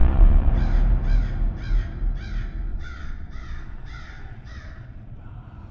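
A sudden deep boom at the start that rumbles away over several seconds, while a crow caws about eight times, roughly twice a second, the caws fading out toward the end.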